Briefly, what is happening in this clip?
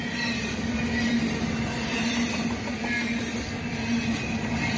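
Double-stack intermodal container well cars rolling steadily past on the rails: a continuous wheel-on-rail rumble with high, wavering wheel squeal coming and going and occasional clanks.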